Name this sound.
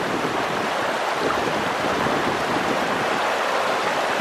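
stream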